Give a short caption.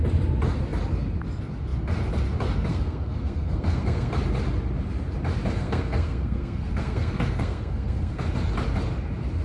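Subway train running on the rails.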